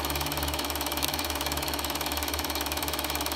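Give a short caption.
Super-8 film projector running, a steady mechanical whir of its motor and film transport.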